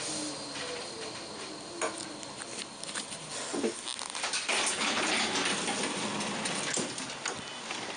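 Tram slowing with a faint wheel whine that dies away in the first second, then a run of sharp knocks and rattling clatter, loudest about halfway through, as the tram stops and the rider gets off.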